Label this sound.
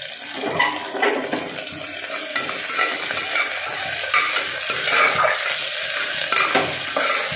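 frying food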